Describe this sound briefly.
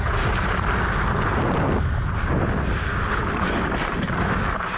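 Trek Stache mountain bike rolling along a rocky desert dirt trail.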